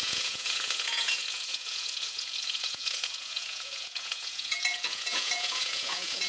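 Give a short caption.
Sliced onions with cumin seeds hit hot oil in a pressure cooker and start a loud sizzle all at once.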